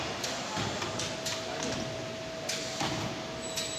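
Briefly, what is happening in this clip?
Automated profile-splicing machine at work: a string of irregular sharp clicks and knocks from its moving parts.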